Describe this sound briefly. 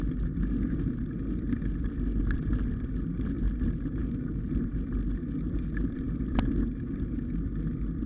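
Wind and ride vibration on a bike-mounted action camera during a mountain bike ride over a rough trail: a steady low rumble with scattered small clicks and rattles from the camera mount.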